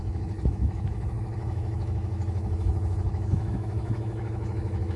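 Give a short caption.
Two EMD SD38 diesel locomotives hauling a loaded ballast train, heard from a distance as a steady low engine drone with a humming tone that slowly grows louder as they approach. A few faint, sharp high ticks come through now and then.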